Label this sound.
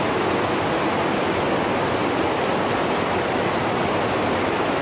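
rushing water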